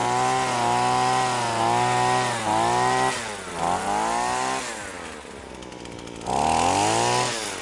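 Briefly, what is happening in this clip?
Small petrol engine of a Hecht multi-function pole hedge trimmer, revving up and down in repeated throttle bursts, sagging toward idle between them, as the extended cutter bar trims a tall hedge.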